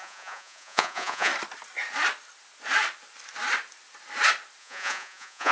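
Repeated short scratchy rubbing strokes, about one and a half a second, starting about half a second in.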